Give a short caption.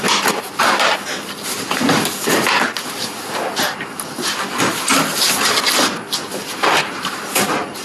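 Plastic trim panels and the carpet liner of a Tesla Model S front trunk being handled and pulled out, giving irregular knocks, clunks and rubbing.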